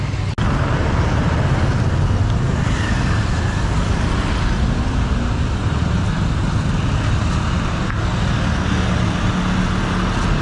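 Busy city road traffic: a steady mix of car and motorbike engines running and passing, which turns louder after a sudden break about half a second in.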